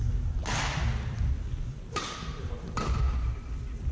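Badminton rally in a sports hall: sharp racket hits on the shuttlecock, four of them about a second apart, each trailing off in the hall's echo, over low thuds.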